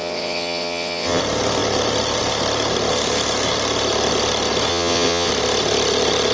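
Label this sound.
toy steam engine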